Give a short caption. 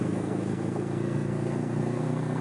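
1979 Suzuki GS425L's air-cooled parallel-twin engine under way.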